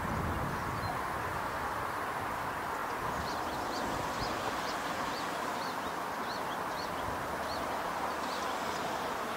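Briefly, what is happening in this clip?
Small birds giving short, high chirps, scattered irregularly throughout, over a steady rushing background noise.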